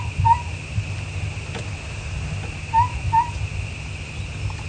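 A bird calling in the bush: a hooting call of two short notes in quick succession, heard twice, about three seconds apart, over a faint steady high hiss.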